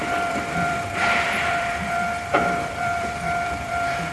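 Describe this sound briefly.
Japanese railway level-crossing warning bell ringing steadily at one pitch while the crossing is closed.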